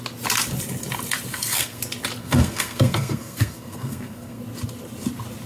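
Scattered light clicks and knocks of things being handled, with one louder thump about two seconds in.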